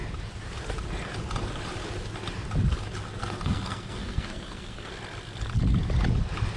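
Wind rumbling on an action camera's microphone outdoors, with louder low bumps about two and a half and three and a half seconds in and the loudest cluster around five and a half seconds in.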